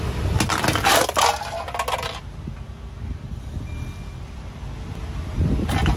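Empty tin cans crumpling and crunching under a car tyre, with a quick run of sharp metal crunches from about half a second in lasting a second and a half and another short burst near the end. Underneath is the low rumble of the car rolling.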